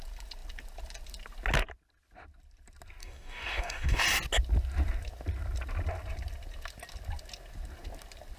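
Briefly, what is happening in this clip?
Underwater sound through a camera housing: a steady hiss with bubbling water.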